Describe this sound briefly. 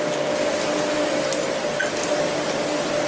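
Foam-bead slime being pressed and patted flat by hand, giving irregular crackling clicks, over a steady hum.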